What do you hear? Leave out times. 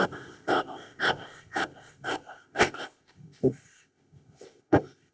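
Large steel tailor's shears cutting through shirt cloth on a table.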